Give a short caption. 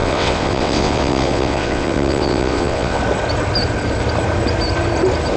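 Outdoor bush ambience: a steady, even hiss with faint short high chirps scattered through and a few soft knocks.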